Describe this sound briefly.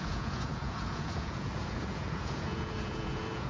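Steady road, tyre, wind and engine noise inside a car's cabin cruising at about 125 km/h on a highway.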